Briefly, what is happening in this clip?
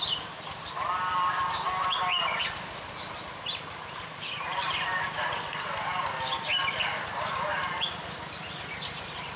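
Red-whiskered bulbuls calling and singing in short, sharp phrases.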